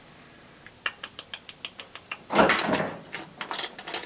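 Handling an eyeshadow compact and brush. A quick, even run of light clicks comes first, then a short, louder scraping rustle about two and a half seconds in, and a few more clicks.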